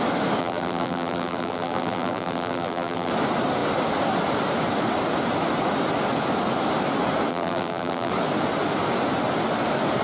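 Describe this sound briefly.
Steady rush of water pouring over the rock ledges of a tiered waterfall and its stream cascades.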